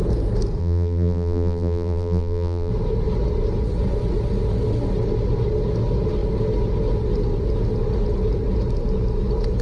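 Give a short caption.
Wind rushing over a GoPro action camera's microphone as a road bike races at about 20–26 mph, a loud steady rumble.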